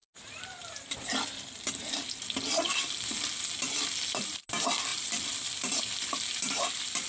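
Sliced onion, bay leaves and dried red chilli sizzling in hot mustard oil in a metal karahi, with a flat metal spatula scraping and knocking against the pan as they are stirred. The sound cuts out briefly twice.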